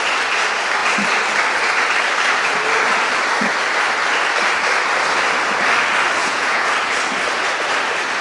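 A church congregation clapping together in a steady, sustained round of applause, held at an even level.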